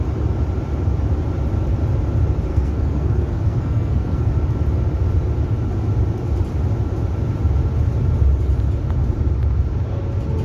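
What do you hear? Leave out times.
Inside a city bus under way: steady engine and road rumble, with a faint steady high tone throughout.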